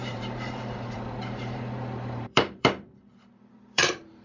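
Steady low background hum that cuts off abruptly. Then two sharp wooden knocks in quick succession and a third about a second later, from finger-jointed wooden drawer boards being handled and knocked together.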